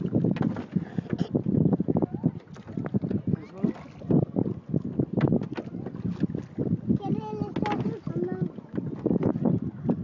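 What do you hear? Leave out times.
Wooden rowboat being rowed: a string of short knocks from the oars working in their oarlocks, with water splashing around the blades.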